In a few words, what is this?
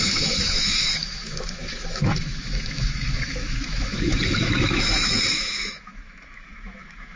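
bubbles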